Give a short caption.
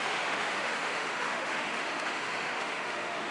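Audience applauding.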